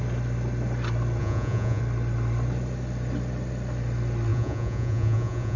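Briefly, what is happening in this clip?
Diesel engines of a JCB 3DX backhoe loader and a Mahindra 295 DI Turbo tractor running close by.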